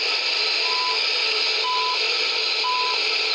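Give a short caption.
CHU Canada shortwave time signal heard through the HP 8920A service monitor's receiver.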